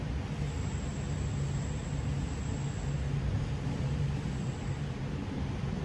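Cabin running noise of a Sydney Trains K set double-deck electric train under way: a steady low rumble, with a faint high whine from about a half to three seconds in.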